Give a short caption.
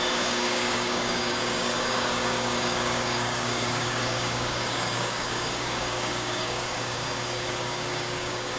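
Steady drone of a motor-driven machine with a low hum under a noisy whir.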